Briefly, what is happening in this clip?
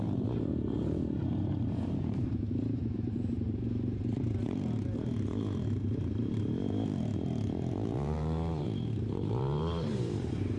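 Pit bike engine heard from on board, rising and falling in pitch with the throttle as it rides.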